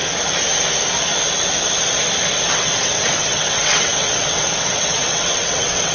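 Pakoras deep-frying in a steel pot of hot oil: a steady sizzle and bubbling, with the even rush of the gas burner under the pot.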